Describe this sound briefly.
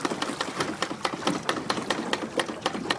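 Yamaha 25 hp two-stroke outboard running rough with an uneven rapid clatter, sputtering as it runs out of fuel: the tank feeding it is empty.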